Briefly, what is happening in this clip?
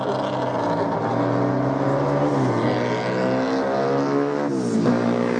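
Classic racing motorcycle engines accelerating hard along the course.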